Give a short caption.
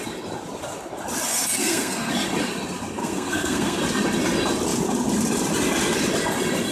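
Freight train of covered hopper cars rolling past close by: a steady rumble of steel wheels on the rails.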